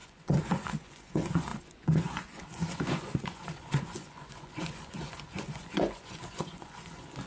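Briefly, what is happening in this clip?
Wooden spoon stirring flour into a yeast-and-water mix in a plastic bowl, knocking irregularly against the bowl's sides and bottom with dull thuds and scrapes.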